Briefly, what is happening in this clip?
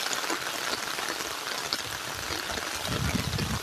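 Heavy rain falling steadily, a dense, even hiss.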